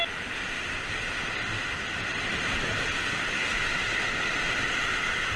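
Whitewater rapids rushing steadily around an inflatable raft. A short rising shout from one of the rafters is heard near the start.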